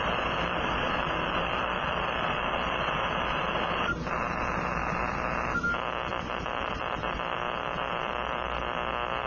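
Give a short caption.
Powerline noise received by a Kenwood TS-480 transceiver on the 6-meter band, heard as steady static from the radio, the sign of electrical interference from nearby power lines.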